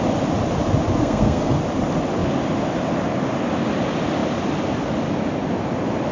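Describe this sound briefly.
Ocean surf: waves breaking and washing in as a steady rushing noise, with wind on the microphone.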